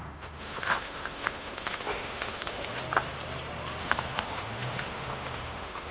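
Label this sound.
insects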